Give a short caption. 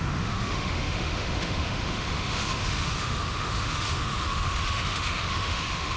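Wind buffeting the microphone and ocean surf, over fish frying in a pan of oil on a portable gas burner. The noise stays steady throughout.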